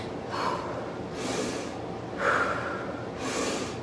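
A woman breathing hard to recover after strenuous exercise, about four loud breaths roughly a second apart.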